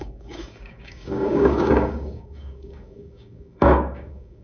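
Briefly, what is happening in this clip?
Glass spice jars and plastic bags being handled on a wooden table: a run of light clicks and taps, a short burst of plastic rustling, and a few dull thunks as a glass jar is set down on the wood.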